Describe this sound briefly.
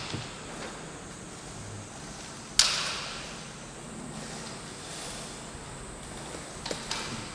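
Kendo fighters' kiai shouts.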